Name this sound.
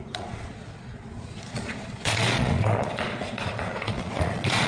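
toothbrush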